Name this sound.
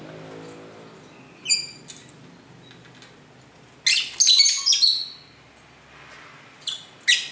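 lovebird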